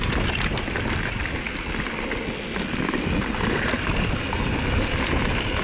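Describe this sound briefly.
Mountain bike riding down a rocky downhill trail: wind buffeting the camera microphone, with tyres on dirt and rock and many quick clicks and rattles from the bike.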